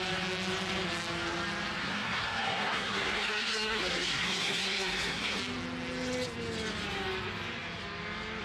Derby, UK - british motorcycle grand prix 2007 ... 125 practice ...
british motorcycle grand prix 2007 ... 125 practice ... one point stereo mic to minidisk ...
East Midlands, England, United Kingdom, 23 June 2007, 09:00